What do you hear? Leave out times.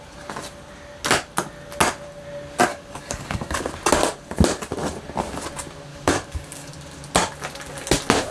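Cardboard shipping box being opened by hand: irregular knocks, taps and scrapes as the tape is pulled and the flaps are worked open.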